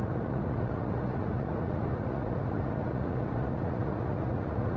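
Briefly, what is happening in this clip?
Steady drone of a Robin CDI light aircraft's diesel engine and propeller in cruise flight, heard loud inside the cockpit, with a strong low hum that holds level throughout.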